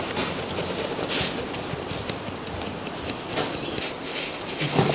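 Gram flour rubbed through a wire mesh sieve by hand over a metal bowl: a faint, scratchy rustling with light ticks that grows louder about four seconds in.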